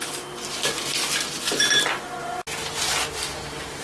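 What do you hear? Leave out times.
Kitchen clatter: a few separate knocks of dishes and glassware being handled.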